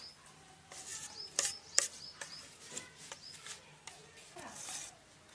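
Steel utensils and a steel bowl clinking and tapping as thick cake batter is poured and scraped out, with two sharp taps about one and a half and two seconds in.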